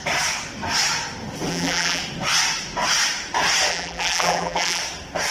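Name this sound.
wallpaper rubbing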